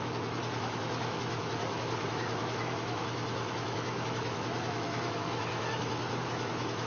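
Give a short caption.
Miniature zoo-train locomotive standing still with its engine idling: a steady, unchanging running sound.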